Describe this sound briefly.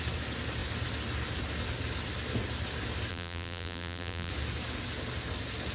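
Flour-dredged pork chops frying in hot oil in a skillet, a steady sizzle.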